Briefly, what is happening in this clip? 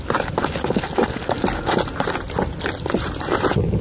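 A spoon stirring rehydrating pasta in a foil-lined freeze-dried meal pouch.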